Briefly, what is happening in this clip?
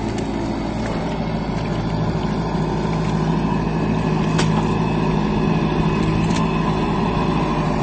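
Kubota MU5501 tractor's diesel engine running steadily under load as it drives a rotavator through wet paddy mud.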